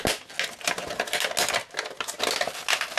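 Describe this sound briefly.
Stiff clear plastic blister packaging being cut and pried open by hand, giving an irregular run of sharp clicks, snaps and crackles.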